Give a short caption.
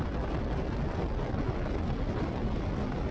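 Steady rush of wind and road noise from a motorcycle cruising at highway speed, about 85–90 km/h, with no clear engine note standing out.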